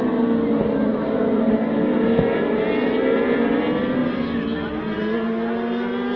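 Several 600cc supersport race motorcycles running hard on track, their engine notes overlapping and rising and falling in pitch as they rev and shift gears.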